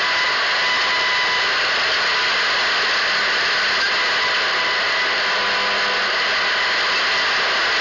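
Radio static: a steady hiss with faint, thin whistles running through it.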